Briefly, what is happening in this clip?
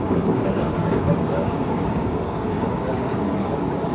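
Steady running rumble of a Medellín Metro train heard from inside the passenger car, with a faint steady whine over it and passengers' voices in the background.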